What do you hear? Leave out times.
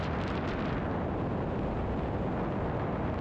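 Heavy wind buffeting the microphone of a camera mounted on a tandem hang glider in flight. It is a steady, loud rush.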